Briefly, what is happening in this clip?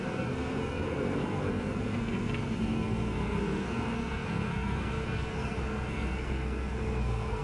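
Hitachi hydraulic excavator's diesel engine running steadily.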